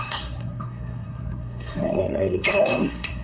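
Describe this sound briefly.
A metal spoon clinking against glass bowls as blueberries are spooned and tipped into a glass trifle bowl.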